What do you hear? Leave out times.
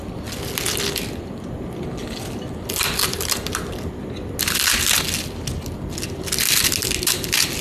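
Crisp iceberg lettuce leaves being torn apart by hand: repeated crunching, crackling tears in irregular bursts, some sharper and louder than others.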